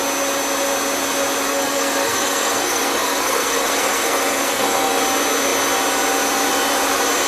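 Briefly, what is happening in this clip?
Canister vacuum cleaner running steadily with a held whine as its upholstery nozzle is drawn over a fabric sofa.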